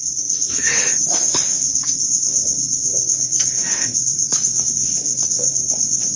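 Steady high-pitched chorus of insects buzzing, pulsing rapidly, with a few faint clicks.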